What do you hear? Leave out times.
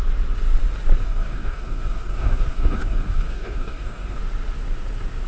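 Wind buffeting the camera microphone in gusts at the top of the tall chimney, heard as a low rumble.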